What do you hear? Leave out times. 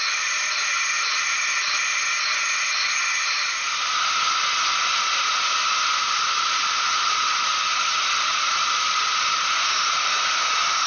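Vertical milling machine running.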